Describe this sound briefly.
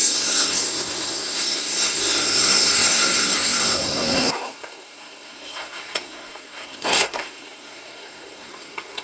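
Homemade table saw cutting through wood.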